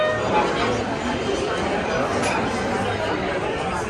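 Steady background chatter of a busy restaurant dining room, with a brief high-pitched, falling squeal of a voice right at the start.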